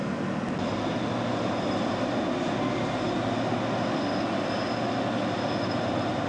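Steady low drone of ship engines with a rushing noise. The sound shifts slightly about half a second in, where a faint high whine joins it.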